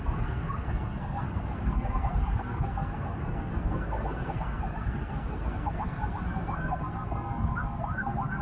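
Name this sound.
siren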